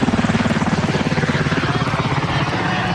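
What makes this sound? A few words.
helicopter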